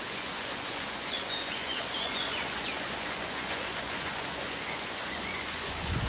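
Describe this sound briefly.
Steady outdoor hiss with small birds chirping briefly a few times.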